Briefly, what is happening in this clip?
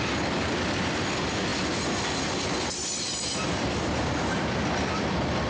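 Intermodal freight train of trailers on flatcars rolling past: a loud, steady rumble and clatter of steel wheels on rail.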